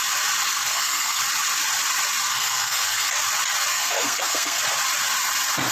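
Chicken pieces frying in oil in a nonstick pot, a steady sizzle, with a few light clicks and a louder knock about five and a half seconds in.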